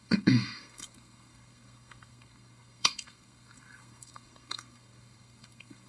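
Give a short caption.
Close-up chewing and mouth sounds of a person eating a bone-in chicken wing.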